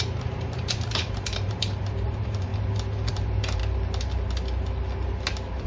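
Light scattered clicks and ticks of small metal nuts and fingers working as nuts are started by hand onto studs, a few sharper clicks standing out, over a steady low hum.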